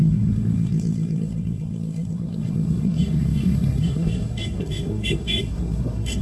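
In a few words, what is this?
dune buggy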